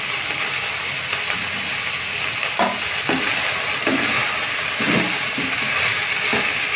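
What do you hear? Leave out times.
Mixed vegetables and soya chunks sizzling in hot oil in a metal kadhai as they are stir-fried, with a steady hiss. The spatula scrapes and knocks against the pan now and then.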